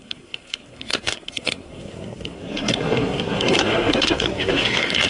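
Mountain bike rattling and clicking over a rough downhill trail, heard from a helmet camera, with a rush of wind and tyre noise that grows louder about halfway through. Near the end a steady high-pitched whine joins in.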